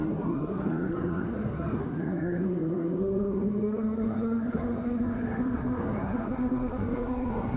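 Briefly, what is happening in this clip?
Kawasaki ZX25R inline-four engines running on the move.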